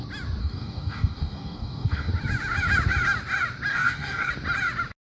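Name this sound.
bird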